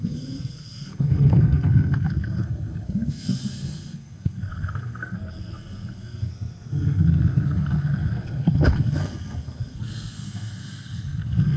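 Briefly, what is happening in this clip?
Scuba diver breathing through an open-circuit regulator underwater: a short hiss of each inhalation.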